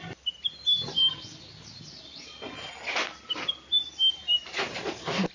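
Fabric and box rustling as a hoodie is lifted out of a cardboard box, with birds chirping in the background in short runs of high chirps. A sharp knock about five seconds in is the loudest sound.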